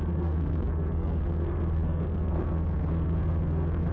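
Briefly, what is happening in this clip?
Motorcycle engine running steadily at cruising speed.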